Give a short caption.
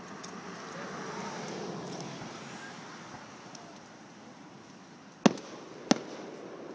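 Two aerial fireworks shells bursting far off.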